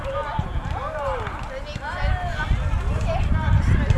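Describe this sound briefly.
Children's voices calling and shouting across a football pitch, too distant to make out, over a steady low rumble.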